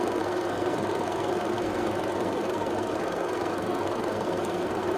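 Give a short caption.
Steady mechanical running noise with constant hum tones, unchanging throughout.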